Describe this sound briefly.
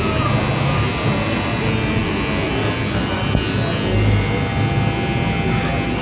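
Electric hair clippers buzzing steadily as they cut hair.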